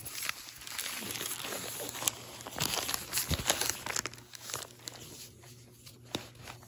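Paper rustling and handling noise as the pages of a Bible are handled, with scattered soft clicks. It is busiest in the first few seconds and sparser after.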